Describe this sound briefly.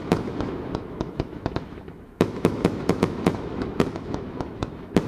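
Fireworks display: aerial shells bursting one after another, many sharp cracks over a continuous low rumble.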